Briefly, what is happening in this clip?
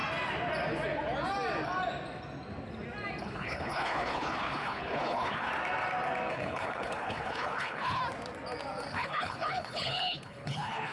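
Basketball game on a hardwood gym court: the ball dribbling, sneakers squeaking, and voices of players and spectators calling out, with the echo of a large hall.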